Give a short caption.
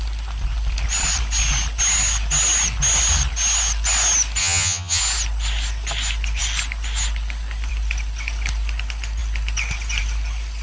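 Recorded roosting calls (suara inap) of a swiftlet colony, a lure call played to draw swiftlets in to roost.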